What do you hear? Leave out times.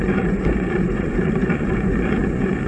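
Steady rushing noise of a road bicycle being ridden, with wind over the ride camera's microphone and tyre hum on the road.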